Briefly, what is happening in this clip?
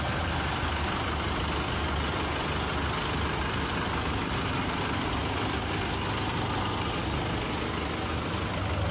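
Nissan Pathfinder engine idling steadily, a low even rumble.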